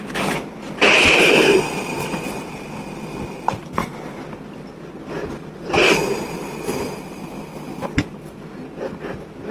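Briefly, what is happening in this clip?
Rowenta 2500 W steam iron being worked over clothes on an ironing board.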